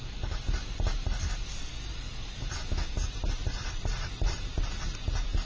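Wooden pencil writing on a paper worksheet: a quick, irregular run of small scratches and taps of the lead on the page.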